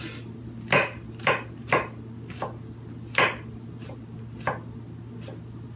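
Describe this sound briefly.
Chef's knife cutting and chopping an onion on a bamboo cutting board.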